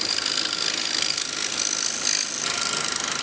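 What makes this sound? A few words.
wood lathe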